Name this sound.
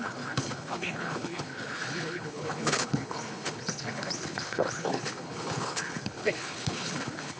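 football kicks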